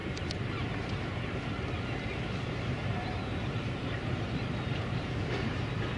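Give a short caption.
Outdoor ambience.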